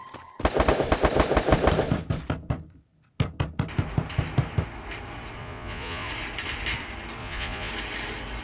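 Rapid automatic gunfire from a mobile shooting game on a phone, cutting out for a moment about two and a half seconds in, then scattered shots over a steady hiss.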